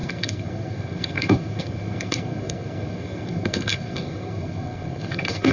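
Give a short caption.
Scattered light clicks and taps of small plastic craft pieces (an empty glue stick, a button and beads) being handled and set against a wooden tabletop.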